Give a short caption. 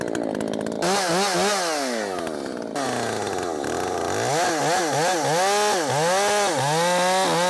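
Two-stroke chainsaw with a freshly sharpened chain cutting wood at full throttle.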